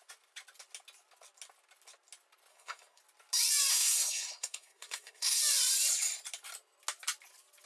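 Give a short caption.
A few handling clicks.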